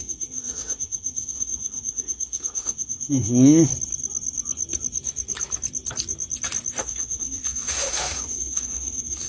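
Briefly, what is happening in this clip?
Crickets chirring steadily in a constant high-pitched pulsing trill.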